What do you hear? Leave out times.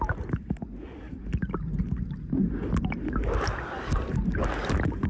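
Water sloshing and bubbling around a camera held underwater, with many sharp clicks and crackles over a steady low rumble.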